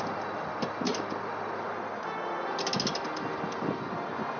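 Metal clicks and light scraping from a hose-bib thread-cleaning tool being handled and turned by hand on the spigot threads. A few separate clicks come early, then a quick run of clicks about two and a half seconds in.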